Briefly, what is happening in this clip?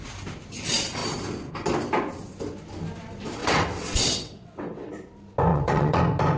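Marble slabs being shifted and set in place by hand: stone scraping and knocking on stone, with a few sharp knocks.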